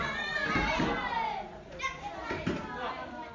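Shouts and voices of karate students sparring, loudest in the first second, with a few sharp thuds of kicks and punches landing scattered through it and a short cry near the end.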